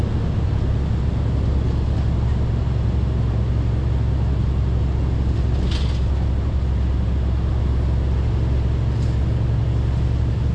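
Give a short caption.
Diesel engine of a Daewoo BS106 city bus droning steadily under way, heard from inside the cabin, with road and tyre noise.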